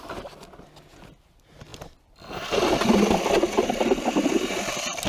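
Battery-powered electric ice auger drilling into lake ice: the motor runs under load with the grinding of the blades cutting ice, starting about two and a half seconds in and cutting off abruptly near the end.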